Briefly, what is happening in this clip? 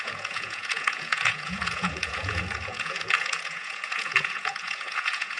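Underwater ocean ambience heard through a GoPro's dive housing: a steady, dense crackle of fine clicks, with low irregular sounds now and then.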